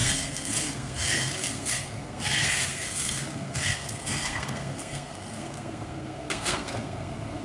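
Fingers pressing a sauce-coated tofu cube into crushed corn flakes in a glass dish, the dry crumbs rustling and crackling in a series of short bursts over the first half. Two quick clicks near the end.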